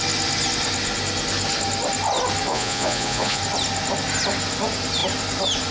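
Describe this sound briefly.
Golden heavy buff hens clucking.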